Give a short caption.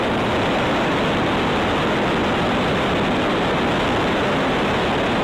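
Electric motor and propeller of an RC model Cessna 182 in flight, mixed with wind noise, picked up by a camera mounted on the plane's nose: a loud, steady noise with no clear pitch.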